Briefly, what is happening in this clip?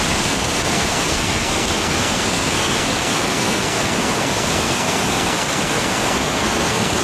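The Tormes river in flood, swollen brown water rushing through rapids: a loud, steady rush of churning water.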